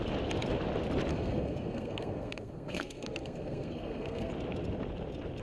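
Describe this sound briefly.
Mountain bike riding down a dirt jump line.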